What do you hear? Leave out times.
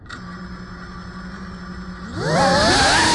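FPV quadcopter's brushless motors and propellers.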